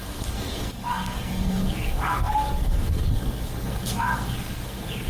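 Three short animal calls, a second or two apart, over a steady low rumble of outdoor background noise, with a few faint high chirps between them.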